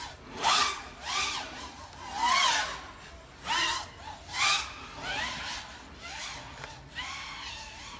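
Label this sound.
drone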